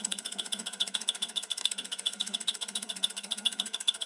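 Home-built transistorless PC-fan motor running, a rapid, very even ticking buzz.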